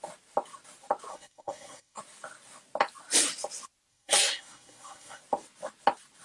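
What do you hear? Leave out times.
Pencils scratching on paper in short, irregular strokes, as two pencils are drawn with at once, one in each hand.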